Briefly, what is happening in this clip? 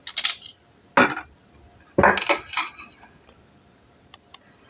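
Plastic toy train engine being taken apart with a small screwdriver: scattered clicks and clacks of plastic parts and tiny screws set down on a table.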